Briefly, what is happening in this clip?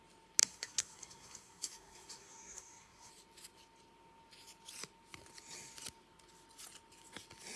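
Hockey card packs and cards being handled.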